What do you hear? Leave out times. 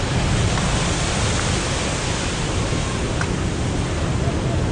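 Heavy storm surf breaking under typhoon winds, with the wind blowing across the microphone.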